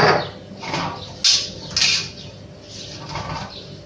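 A hand wiping olive oil around a baking tray: a few short rubbing swishes, with two sharp clicks about a second and a half and two seconds in as things are handled.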